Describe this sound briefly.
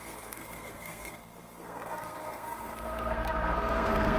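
Yardcare M800 Plus robotic mower's electric motors whining.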